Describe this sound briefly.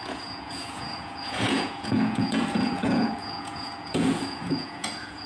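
Sheets of galash (phyllo) dough rustling and crackling as they are rolled up by hand on a round metal tray.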